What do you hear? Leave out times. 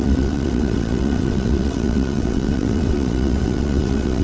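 Cabin noise of a Boeing 757-200 on the ground: a steady low rumble from the jet engines with a thin whine.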